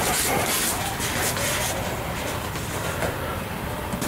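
Two short rustles from handling the foil-covered wing cover in the packing crate, about half a second apart, followed by faint room tone.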